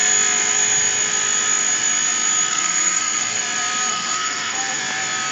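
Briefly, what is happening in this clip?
Blade mSR micro RC helicopter in flight, its main rotor spinning trimmed carbon-fibre blades: a steady electric whine and rotor whir whose pitch wavers gently as the throttle is worked.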